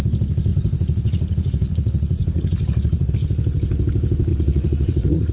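Motor-driven compressor running steadily with a fast, even pulse.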